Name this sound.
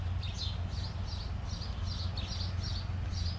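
bird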